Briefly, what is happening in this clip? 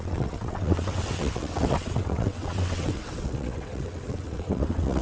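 Wind buffeting the microphone over water rushing and slapping against the hull of a small fishing boat under way, with the outboard motor running steadily underneath.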